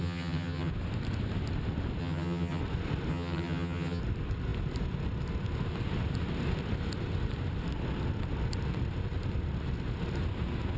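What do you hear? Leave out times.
Rental go-kart engine running flat out on a lap, heard from on board, its pitch rising and falling with speed through the corners over a heavy low rumble.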